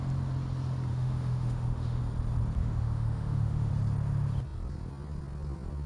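Steady low engine hum, dropping off abruptly about three-quarters of the way through, with a few faint short high chirps over it.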